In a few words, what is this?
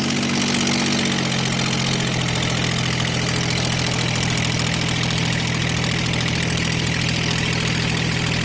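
boat engine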